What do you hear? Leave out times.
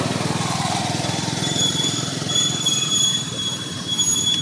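Outdoor ambience: a steady low rumble.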